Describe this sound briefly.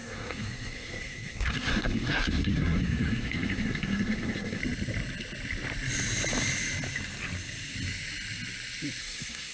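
Scuba diver breathing through a regulator underwater.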